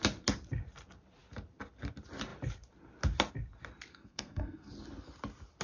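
Cricut weeding hook picking and scraping at cut vinyl on its backing sheet: a string of irregular small clicks, taps and scratches, the loudest a little under three and a half seconds in.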